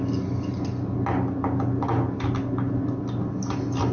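Scattered light clicks and taps, about half a dozen, from fingers and tools handling the parts and connectors of an opened Samsung Galaxy A31 smartphone.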